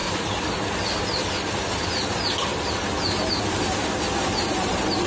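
Small birds chirping: runs of short, high, falling chirps, several a second, over a steady background din.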